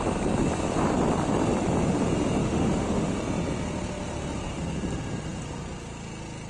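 50 cc REX RS450 scooter slowing down: engine and wind noise fading steadily as the scooter coasts down from about 45 km/h. About five and a half seconds in, the engine settles to a steady idle.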